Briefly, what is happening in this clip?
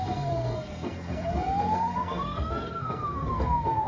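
Siren sounding.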